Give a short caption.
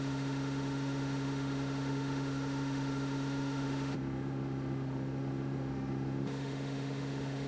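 1952 Firestone (Scott-Atwater) 7.5 hp two-stroke outboard motor running steadily under way, a constant engine note that shifts slightly in pitch a few times.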